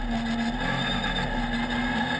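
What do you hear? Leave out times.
Off-road race buggy's engine running hard at speed, its pitch rising and falling as the driver works the throttle, heard from on board with road and wind noise and frequent knocks from the rough ground.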